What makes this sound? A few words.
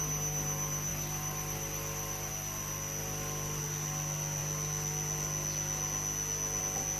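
electrical hum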